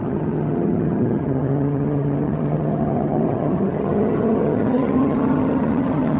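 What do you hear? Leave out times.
A car engine accelerating out of sight.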